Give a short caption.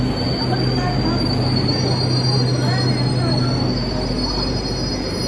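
Beijing Subway Line 5 train moving slowly alongside the platform with a steady low hum.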